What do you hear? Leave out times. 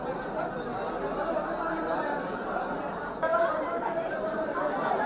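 Many people talking at once: overlapping crowd chatter of guests mingling.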